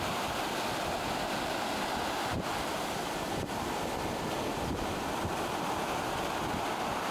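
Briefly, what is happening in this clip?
Ocean surf breaking and washing up a sandy beach in a steady, loud wash, with wind buffeting the microphone.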